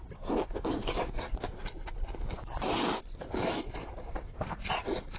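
Close-miked eating sounds from a bowl of instant noodles: wet chewing and a string of short noisy slurps, the longest and loudest about two and a half seconds in.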